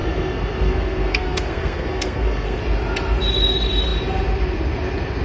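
Steady background hum and noise, with a few light clicks in the first half and a brief faint high whine near the middle.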